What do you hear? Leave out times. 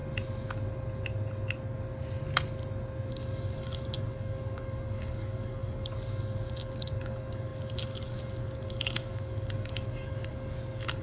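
Plastic spudger working inside an opened Google Pixel 3, making scattered small clicks and taps against the phone's frame and parts.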